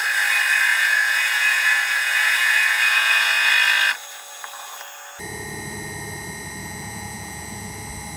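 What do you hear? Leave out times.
Metal lathe trepanning a flywheel blank.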